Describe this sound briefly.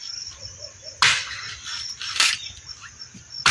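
Axe chopping firewood.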